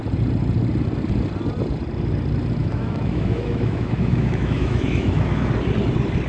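Road traffic noise heard from a moving vehicle: a steady low engine and road rumble, with cars and motorcycles passing close by.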